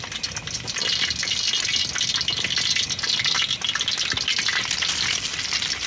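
Eggs frying in a shallow steel pan over a camping gas stove, a steady sizzle full of small crackles and pops that grows louder about half a second in.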